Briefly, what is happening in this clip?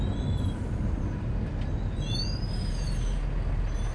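Bombardier Talent diesel railcar passing close by, a low rumble of engine and wheels on the rails that eases as it draws away.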